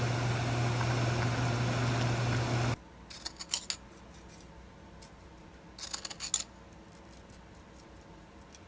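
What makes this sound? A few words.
sugar pouring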